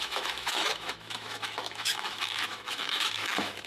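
White 260 latex twisting balloon rubbing and squeaking against itself under the fingers as the tied end is pushed into the balloon body, with two sharper, louder rubs, one under a second in and one near the end.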